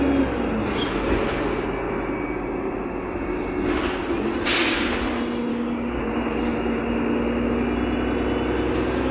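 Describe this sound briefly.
Interior sound of a Wright Pulsar 2 single-deck bus on a VDL SB200 chassis running in service: a steady engine and drivetrain drone with short hisses of air.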